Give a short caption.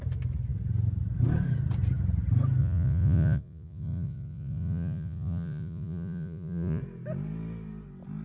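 Engine of an off-road vehicle.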